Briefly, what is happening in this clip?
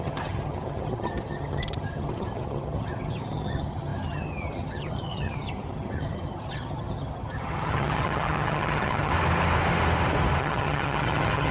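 Small birds chirping and whistling over a low outdoor background.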